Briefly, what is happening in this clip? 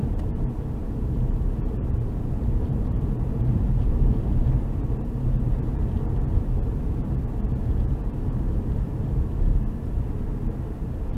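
Steady low rumble of road and engine noise from a Hyundai i30 driving along the road.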